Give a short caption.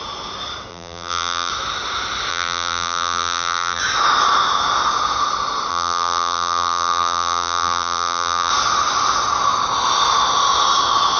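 Dental suction hissing.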